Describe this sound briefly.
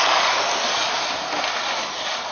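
Slot cars running on a Carrera track: small electric motors whirring and the cars rattling along the plastic lanes.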